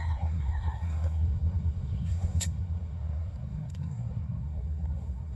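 A rooster crowing once near the start, a stepped cock-a-doodle-doo under two seconds long that falls at its end, over a steady low rumble. A sharp click a little past two seconds in.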